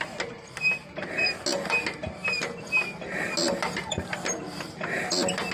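Scattered light metallic clicks and creaks as a hand works the fuel injection pump linkage of a stopped Lister 10 HP diesel engine, checking it after the air has been bled from the pump.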